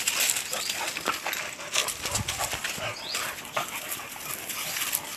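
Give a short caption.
A beagle and a black dog play-fighting: dog vocal sounds and irregular scuffling of paws and bodies on sandy ground.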